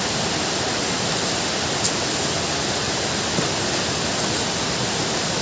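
Steady rush of flowing water, even and unbroken, with two short crisp clicks, one about two seconds in and one near the end.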